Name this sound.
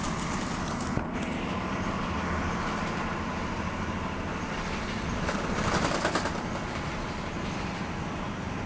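bus engine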